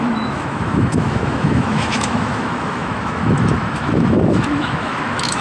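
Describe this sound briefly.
City street ambience.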